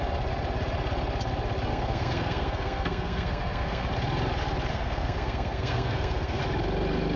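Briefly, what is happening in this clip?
Honda CT125's 125 cc air-cooled single-cylinder four-stroke engine running steadily while riding on a dirt track, heard from a camera mounted by the front wheel, mixed with wind and tyre noise.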